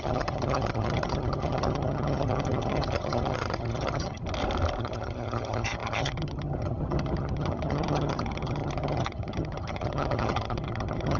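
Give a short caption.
Mountain bike riding fast down a loose, rocky dirt trail, heard from a camera mounted on the bike: continuous tyre crunch over gravel, with many knocks and rattles from the bike as it hits rocks, over a steady low rumble.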